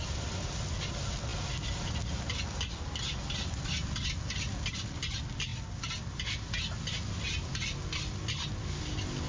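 Metal spatula scraping and tossing egg fried rice around a steel wok in quick repeated strokes, about three a second with a couple of short pauses, over the sizzle of the frying rice. A steady low rumble runs underneath.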